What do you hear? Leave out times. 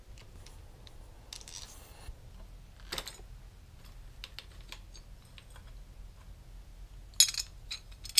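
Hand tools and plastic motorcycle switch housings and levers being handled and unbolted: scattered small clicks and taps.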